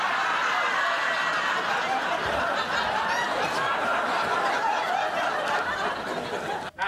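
Sitcom studio audience laughing steadily, a long laugh that stops about six and a half seconds in.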